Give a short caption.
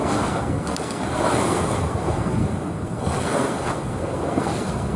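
Wind buffeting the microphone over the wash of a choppy sea, with louder gusts now and then.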